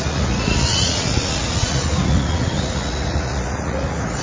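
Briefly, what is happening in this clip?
Distant whine of a Beta75 Pro 2 brushless whoop quadcopter's motors, its pitch gliding up and down with the throttle, over a steady low outdoor rumble.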